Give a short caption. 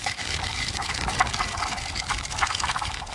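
Pages of a hardcover book flipped rapidly by hand.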